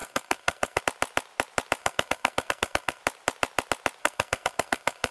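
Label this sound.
gatling gun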